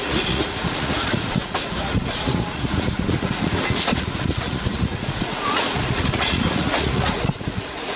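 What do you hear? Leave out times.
Passenger train coach running along the track, heard from the side of the moving coach: a steady rumble of wheels on rail with irregular sharp clicks over rail joints.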